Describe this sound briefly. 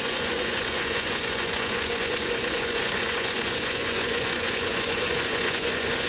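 Flux-cored arc welding with E71T-8 (NR-232) self-shielded wire on a horizontal fillet weld: the arc burns continuously, a steady hiss with a steady hum underneath.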